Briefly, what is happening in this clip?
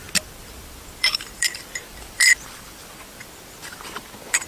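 Sections of a lavvu tent pole clinking and knocking together as the pole is handled and taken apart. The clinks are irregular and sharp, each with a short ring.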